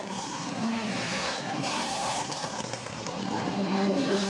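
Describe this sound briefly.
A string of sports racing cars passing at speed one after another, their engine notes rising and falling in pitch as each car goes by.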